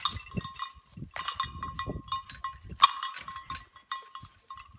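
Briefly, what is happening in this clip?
A bell on a goat's collar clanking over and over as the goats move about, its ringing note sounding again with each stroke, with dull low thumps in between.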